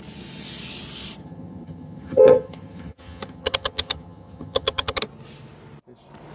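The rotary climate-control knob on a Bentley Mulliner's centre console clicks through its detents in two quick runs of about six clicks each, about three and a half and four and a half seconds in. Before them comes a short, loud pitched tone about two and a half seconds in, and a brief hiss near the start.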